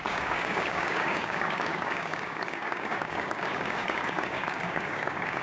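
An audience applauding: many hands clapping together in a dense, steady patter that starts abruptly right after a spoken announcement.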